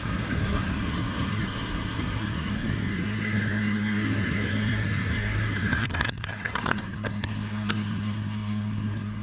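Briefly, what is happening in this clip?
Case IH combine running close over the crop.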